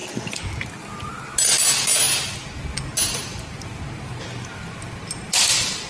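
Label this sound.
metal clinks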